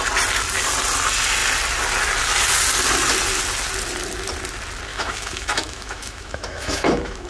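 Thin dosa batter sizzling on a hot cast-iron tawa as a ladle spreads it outward in circles. The hiss fades after about four seconds, leaving a few light scrapes and taps, with one sharper knock of the ladle about seven seconds in.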